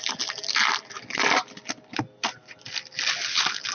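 Crinkling and rustling of packaging being handled: a string of irregular crackles and scrapes, with louder bursts about one and a half seconds in and a longer rustle near the end.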